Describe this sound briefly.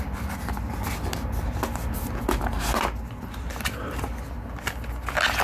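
Handling noise from cardboard packaging and a small brushless RC motor: scattered sharp clicks and taps as the motor is lifted from its foam insert and a cardboard box sleeve is pulled apart.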